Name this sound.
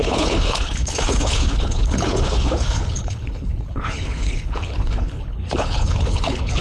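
fish splashing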